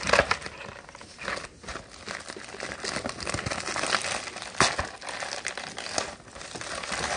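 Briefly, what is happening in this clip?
Yellow padded mailing envelope being handled and torn open, crinkling and rustling with scattered sharp crackles.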